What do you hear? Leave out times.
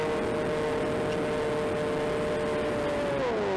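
Electric motor and propeller of an AR600 flying wing whining steadily in flight over rushing air.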